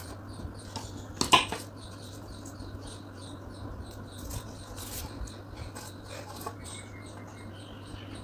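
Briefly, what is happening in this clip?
Hands wrapping tape around the joined ends of a bent wire coat-hanger frame: scattered light clicks and taps of wire and tape being handled.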